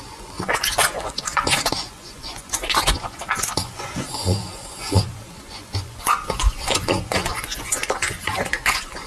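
Dog chewing a piece of cooked meat, with irregular wet smacks and clicks of its jaws.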